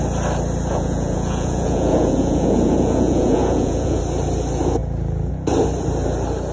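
Gas pressure washer engine running steadily under the hiss of the water jet from the wand. The sound drops out for about half a second around four and a half seconds in.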